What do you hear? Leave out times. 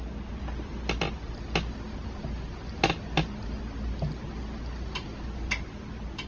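About a dozen light clicks and taps at irregular intervals from fingers tapping on a smartphone, over a faint steady low hum.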